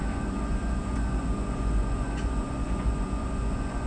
Sound effects > Objects / House appliances
Our dryer doing its job.
appliance, clothes, dryer, laundry, washing